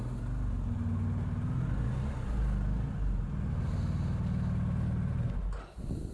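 BMW R 1250 boxer-twin motorcycle engine running at low revs while the bike rolls slowly into a garage. The engine note stops about five and a half seconds in and is followed by a short burst of noise.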